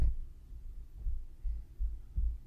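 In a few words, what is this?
footsteps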